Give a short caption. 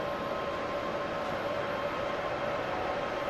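Boeing 787-8 airliner's Rolls-Royce Trent 1000 turbofans at takeoff power during the takeoff roll.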